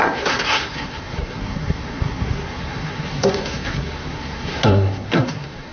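Shovel scraping and clanking against the steel inside a steam locomotive's open smokebox as the ash is dug out during disposal: a handful of sharp metallic knocks and scrapes, the loudest two about four and a half seconds in.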